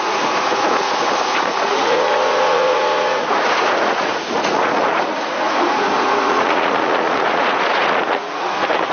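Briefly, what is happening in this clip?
Riverboat engine running under way, its pitch rising and falling several times as the throttle is worked, over a steady rush of water and wind.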